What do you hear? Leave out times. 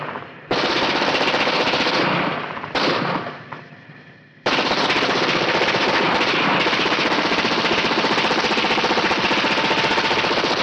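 Machine gun firing long bursts of rapid automatic fire, one after another with brief breaks between them.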